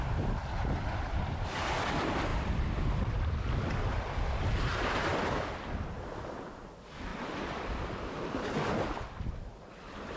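Small waves washing up onto a sandy shore every few seconds, with wind rumbling low on the microphone.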